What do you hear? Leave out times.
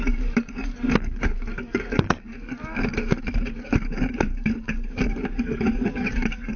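Steel weapons and plate armour clanking and crashing in a full-contact armoured melee, many irregular sharp blows, over the steady noise of a shouting crowd.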